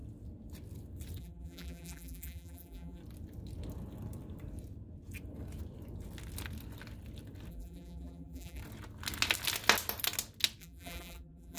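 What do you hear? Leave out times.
Thick clear slime packed with sprinkles and clay charms being squished, kneaded and stretched by hand. It gives off crinkly, crackling pops and clicks.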